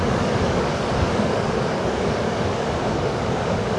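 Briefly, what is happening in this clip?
Steady rush of ocean surf, waves breaking and washing in without let-up.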